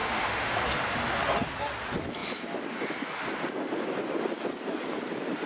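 Outdoor field ambience: wind rumbling on the microphone for the first couple of seconds, then indistinct voices of players in the distance, with a brief hiss about halfway through.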